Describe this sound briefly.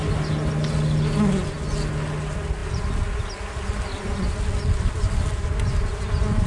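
Solitary mason bees buzzing as they fly in and out of the nesting tubes of a bee hotel.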